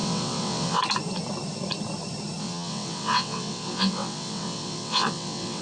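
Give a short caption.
Scattered sharp clicks and taps, about seven in all, over a steady low hum.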